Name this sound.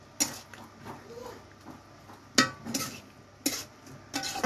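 spatula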